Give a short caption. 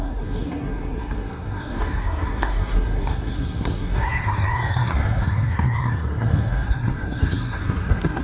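A rooster crowing, with smaller birds chirping throughout, over a steady low background rumble.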